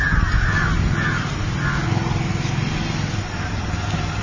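A crow cawing several times in the first two seconds, over a low steady rumble.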